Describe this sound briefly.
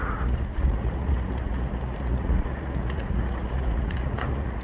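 Wind buffeting a helmet-mounted action camera's microphone as a mountain bike descends a dirt trail, over a steady rough rumble from the tyres on the ground. Scattered sharp clicks and rattles come from the bike jolting over bumps.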